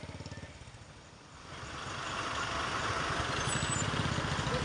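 Motorcycle engine running as the bike passes close by, fading away about a second in; then a vehicle's engine and tyre noise grow steadily louder toward the end as another vehicle approaches.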